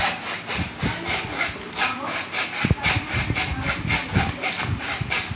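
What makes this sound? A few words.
hand saw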